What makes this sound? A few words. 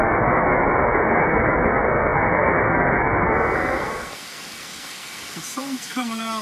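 creek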